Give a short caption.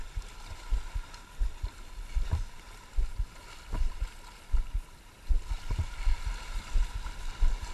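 Sea waves washing and breaking against the rocks, with wind gusting on the microphone.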